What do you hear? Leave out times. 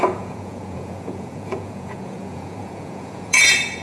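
Metal parts of a stainless-steel conveyor frame being adjusted and tightened by hand.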